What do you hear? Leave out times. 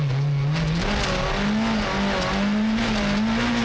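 Rally car engine heard loud from inside the cabin at full racing effort, its revs climbing and dropping sharply again and again with gear changes and lifts for corners. A steady hiss of tyres on gravel runs under it.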